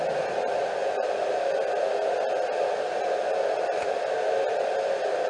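Steady static-like hiss with no other sound, broken by a few very brief dropouts.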